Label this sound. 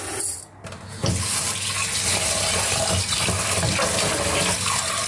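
water tap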